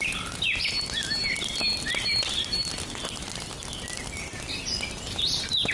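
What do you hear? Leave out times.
Small birds chirping and trilling in repeated short phrases, with scattered clicks over a steady hiss.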